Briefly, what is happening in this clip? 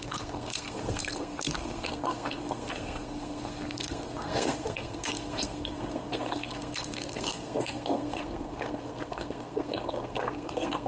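Close-miked eating of chewy wide Chinese glass noodles: wet slurps, chewing and many sharp mouth clicks and smacks throughout, over a faint steady hum.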